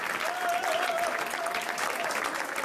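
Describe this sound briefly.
Audience applauding, a dense steady clatter of many hands clapping.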